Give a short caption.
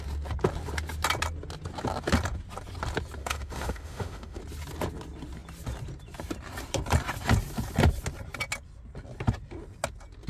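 Plastic lower dash trim panel being handled and fitted into place: irregular clicks, knocks and rattles.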